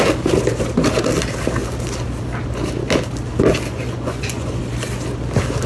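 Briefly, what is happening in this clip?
Packaging crinkling and rustling as a mail package is unwrapped by hand, with scattered sharp crackles.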